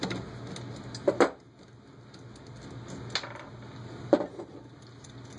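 Hand tools clinking against the metal motor mount plate and screws as the bolts are loosened with pliers and a screwdriver: a few sharp metallic clicks, the loudest about a second and a half and four and a half seconds in. A low hum underneath stops about one and a half seconds in.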